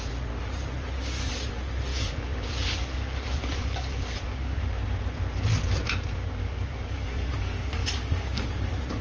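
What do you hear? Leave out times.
A steady low rumble, with scattered light clicks and knocks over it.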